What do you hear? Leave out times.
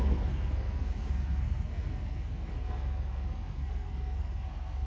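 Alstom Coradia LINT 41 diesel multiple unit passing over a level crossing.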